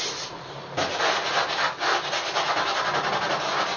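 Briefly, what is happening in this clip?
A paintbrush rubbing and scraping oil paint on a wooden palette as it mixes colour.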